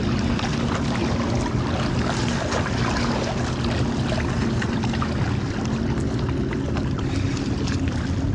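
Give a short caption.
Small lake waves lapping against shoreline rocks, a steady water wash with a low, even hum underneath.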